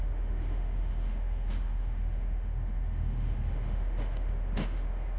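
Diesel truck engine idling with a steady low rumble, and a few sharp clicks over it, the loudest about five seconds in.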